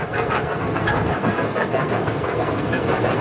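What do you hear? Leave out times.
Model steam locomotive running along a layout's track, its wheels clattering steadily over the rails, with people's voices in the background.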